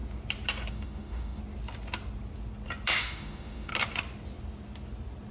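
Light clicks and knocks of a DryFireMag dry-fire training magazine being handled and fitted into a Glock 19X pistol, the sharpest about two and a half seconds in.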